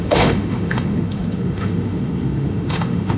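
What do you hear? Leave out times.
Cream being poured and squeezed from a carton onto beef strips in a frying pan: soft wet squishing and dripping, with a few sharp clicks.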